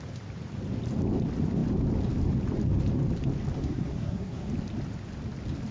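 Steady rain falling, with a deep roll of thunder that swells about half a second in and slowly dies away.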